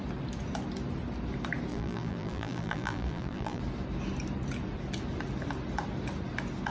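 Wooden spoon stirring thick passion fruit cream in a stainless steel saucepan: soft squishing with scattered light ticks of the spoon against the pan.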